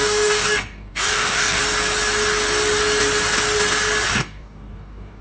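Electric drill boring a pilot hole into a softwood board, its motor running for about a second, pausing briefly, then running steadily for about three seconds before stopping.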